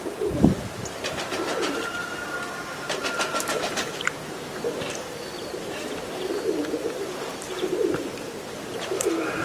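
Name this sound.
pigeon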